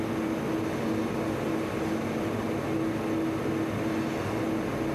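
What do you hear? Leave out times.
Steady mechanical hum with a low droning tone, like machinery running nonstop.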